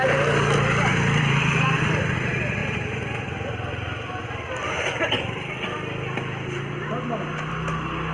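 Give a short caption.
A motor scooter passes.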